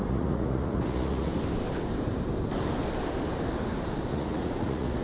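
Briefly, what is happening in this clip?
Steady rush of waves breaking and washing up the beach, with wind rumbling on the microphone.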